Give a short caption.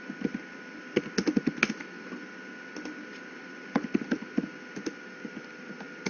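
Computer keyboard typing in irregular short bursts of keystrokes as a command is entered.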